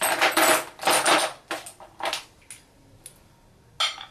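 Perfume bottles set down one after another on the glass top of a perfume tray, clinking and knocking: a quick cluster in the first second and a half, then single clinks spaced out, the last about four seconds in.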